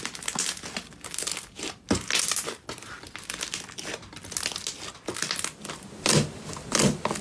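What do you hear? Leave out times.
Hands pressing and kneading slime, making sticky clicks and pops.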